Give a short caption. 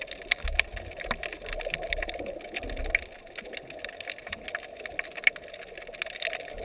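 Underwater ambience on a rocky reef, picked up by a camera underwater: a continuous crackle of sharp clicks with irregular low thumps of moving water against the camera.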